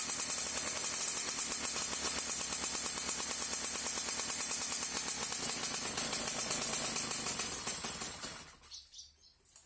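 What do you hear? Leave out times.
Romet Komar 232 moped's small two-stroke engine running steadily.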